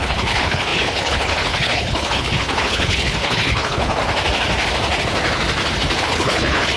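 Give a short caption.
A train hauled by Reading 2102, a 4-8-4 steam locomotive, running along the track: a loud, steady rumble of wheels on rail.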